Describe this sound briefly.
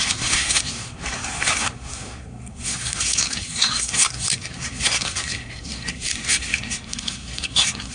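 Hands assembling a 3D puzzle: a scattered run of small clicks, taps and scrapes as pieces are handled and pressed together.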